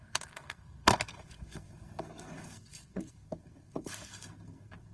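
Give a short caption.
Screwdriver turning and scraping in a car door trim panel screw, with irregular metal-on-plastic clicks, taps and scrapes and a few sharper single clicks.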